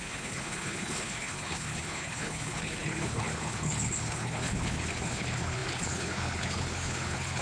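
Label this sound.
motor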